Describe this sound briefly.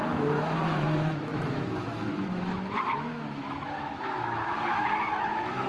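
Small hatchback slalom car's engine revving up and down again and again as the car slides around, its tyres squealing and skidding on dusty asphalt.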